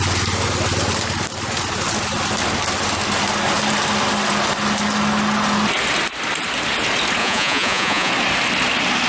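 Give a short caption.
Small volcanic stones and ash from an Etna eruption falling on pavement, roofs and cars: a dense, steady patter much like heavy rain.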